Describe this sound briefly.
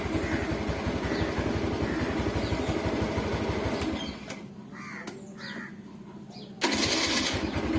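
TVS Zest 110 scooter's single-cylinder engine being started on its electric starter motor, freshly fitted with a new starter relay: the starter cranks, the engine catches and runs steadily.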